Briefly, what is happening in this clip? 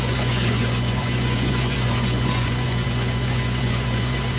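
Steady low electrical hum with faint high, steady tones above it, unchanging throughout.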